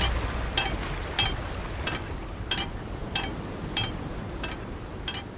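Capstan pawls clinking as the capstan turns: sharp metallic clicks at a slow, even pace of a little under two a second, fading out. The last held note of the sung chord dies away at the very start.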